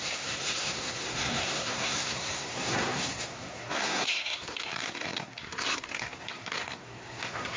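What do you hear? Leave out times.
Small dried anchovies, mixed with almonds and chopped chili peppers, being tossed by gloved hands in a large stainless steel bowl: a dry, crisp rustling and crackling that comes and goes with each toss.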